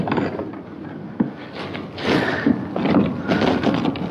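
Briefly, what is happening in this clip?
Irregular knocks, scrapes and rustling of a hooked fish's line being pulled in by hand on a kayak.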